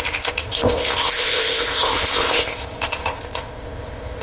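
About a cup of water poured from a measuring cup into a pressure cooker's inner pot over uncooked rice and chicken, splashing for about two seconds. There are a few light clicks of the cup against the pot before and after the pour.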